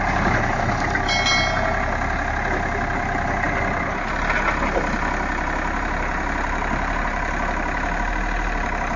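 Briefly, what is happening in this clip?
IHI 30 mini excavator's diesel engine running steadily at close range with its engine cover open, working the hydraulics as the boom digs.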